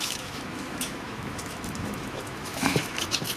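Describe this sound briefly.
Handling noise from an electric polisher's backing pad being twisted by hand on its threaded spindle.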